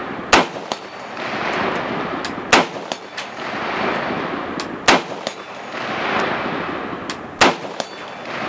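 Four slow, aimed semi-automatic shots from a Romanian CGR AK-47 rifle in 7.62×39mm, about two to two and a half seconds apart. Each shot is followed about half a second later by a faint ping of the bullet hitting a steel target at 100 yards.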